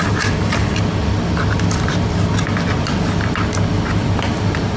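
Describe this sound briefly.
Knife and fork clicking and scraping against a metal tray while cutting crisp-skinned roast pork belly.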